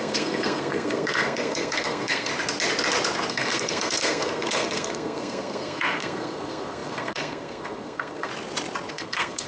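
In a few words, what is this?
screwdriver bit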